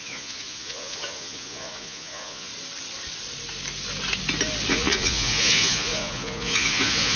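Steak sizzling on a hot steel griddle disc over a wood-fired rocket stove. The sizzle grows louder about three and a half seconds in, with a few sharp clicks and knocks of metal about four and a half seconds in.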